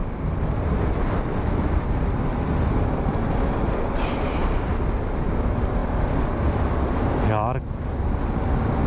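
Steady wind rush on the microphone of a moving BMW G310 GS motorcycle, with the bike's single-cylinder engine and road noise underneath.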